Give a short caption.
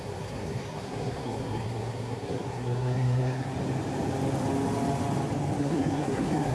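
Battery-powered toy bullet train running on plastic track.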